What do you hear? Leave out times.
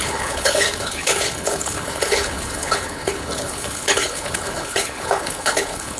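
Chopped cashews and almonds frying in hot ghee in a metal kadhai, with a steady sizzle.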